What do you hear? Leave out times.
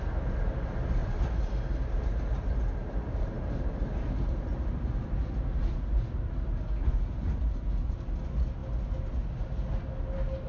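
Inside a moving Tatra tram: a steady low rumble of wheels and running gear, with a few sharp clicks and brief faint squeals along the way.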